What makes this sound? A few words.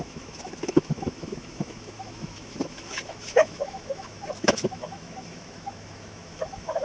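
puppies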